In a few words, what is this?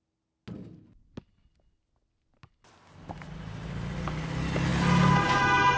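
car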